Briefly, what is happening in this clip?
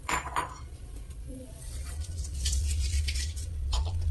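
Raw chicken livers and gizzards are dropped by hand into an aluminium pot.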